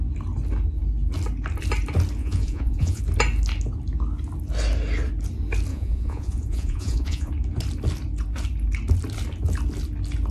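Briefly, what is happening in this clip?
Irregular light clicks and knocks of kitchen work, over a low steady hum.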